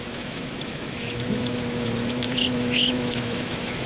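Bumblebee buzzing, a steady low hum that sets in about a second in and fades out near the end, over an outdoor hiss with a few short high chirps.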